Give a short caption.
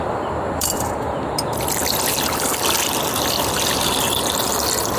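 Water trickling and dripping from a mesh strainer of thawed shrimp, with light clicks of handling.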